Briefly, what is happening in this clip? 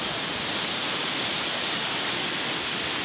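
Muddy floodwater rushing steadily down a swollen stream channel, an even, unbroken sound of running water.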